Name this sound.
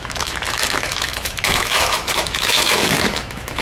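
card wrapper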